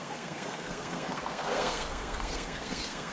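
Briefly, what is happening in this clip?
River water flowing over a shallow riffle: a steady, quiet rush.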